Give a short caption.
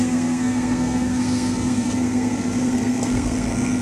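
Light clicks and taps of small tools and parts handled during soldering work, over a steady low hum.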